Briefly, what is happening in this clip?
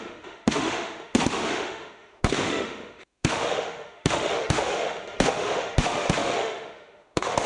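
Gunfire from soldiers' rifles.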